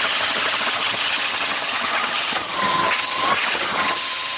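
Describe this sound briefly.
Handheld Miller Spectrum 625 X-TREME air plasma cutter cutting 16-gauge steel sheet along a template.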